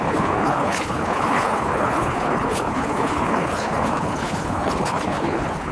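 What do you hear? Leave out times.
Steady outdoor city street noise with indistinct voices of people standing around and a few faint clicks.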